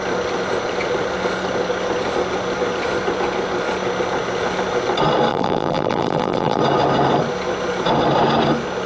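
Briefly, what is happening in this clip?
Milling machine spindle running at low speed.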